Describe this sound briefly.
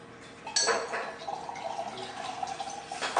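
Lab glassware and containers being handled on a bench.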